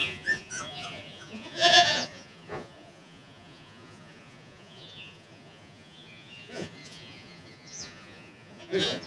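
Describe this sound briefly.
Labrador puppies whining and yelping.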